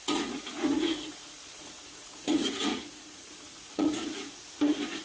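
Metal spatula scraping and knocking against the pan several times as frying pieces are turned in hot oil, over the steady sizzle of deep-frying.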